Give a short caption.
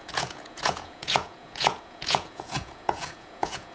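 Kitchen knife slicing cucumber on a wooden cutting board.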